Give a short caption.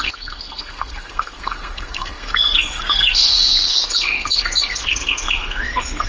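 Several birds chirping and trilling.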